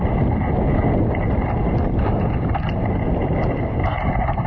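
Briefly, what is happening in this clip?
Dog sled moving over snow: a steady rush of the runners and wind on the microphone, with many small knocks and rattles from the sled frame.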